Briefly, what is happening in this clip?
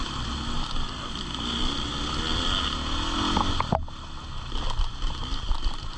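KTM enduro motorcycle engine heard from the bike itself, revs rising and falling continuously as it is ridden along a rough dirt trail.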